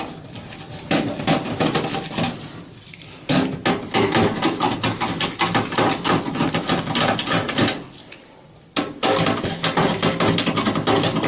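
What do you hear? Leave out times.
Phillips screwdriver backing out motherboard mounting screws in a steel computer case: quick runs of metallic clicking and scraping, in several spells with short pauses between them.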